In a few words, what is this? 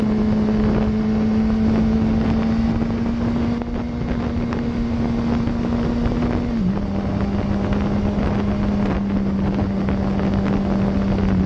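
motorcycle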